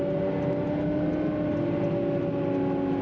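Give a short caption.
Cat 906M compact wheel loader running steadily while plowing snow, with a droning whine whose pitch drifts up and down several times as the machine works.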